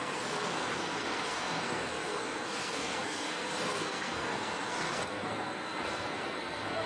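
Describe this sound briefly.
Dough sheeting line of an automatic croissant production line running: a steady mechanical noise from the rollers and conveyor, with a thin, steady high whine.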